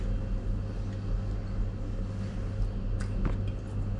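A steady low hum, with a few faint clicks of a metal spoon against a small cup about three seconds in.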